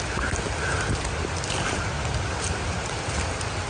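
Soft footsteps of rubber rain boots on a wet, leaf-littered dirt trail, a few faint thuds over a steady background hiss.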